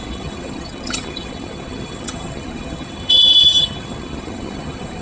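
Water pouring from a plastic jug into a plastic bucket, a steady low splashing. About three seconds in, one short high-pitched beep comes from the project's piezo buzzer, the water-level alarm.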